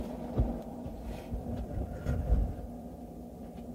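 Close-up sound of silk thread and needle being worked through silk stretched taut on a Japanese embroidery frame: soft low thumps about half a second in and again around two and a half seconds, with faint ticks, over a steady low hum.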